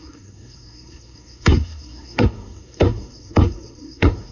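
Chicken being chopped into pieces with a cleaver on a chopping block: five sharp chops, a little under two a second, starting about one and a half seconds in.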